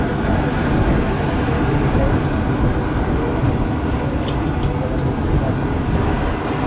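Fishing boat's engine running: a steady low rumble with no clear pitch, with a couple of faint clicks about four and a half seconds in.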